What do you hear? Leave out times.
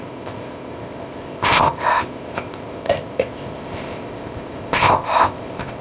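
Kitchen knife chopping okra on a wooden cutting board.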